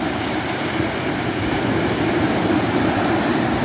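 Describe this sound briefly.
Small Mediterranean waves breaking and washing up a sandy beach: a steady rush of surf that swells and eases slowly.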